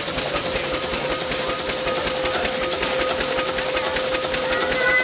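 Showman's steam road locomotive running: a steady hiss of steam over a fast, even clatter from its moving motion work, with a steady hum underneath.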